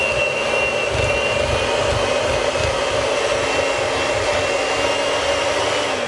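Electric hand mixer running at a steady speed, its beaters whisking a cream cheese and condensed milk mixture, with a steady motor hum and a high whine. Near the end it is switched off and the pitch falls away.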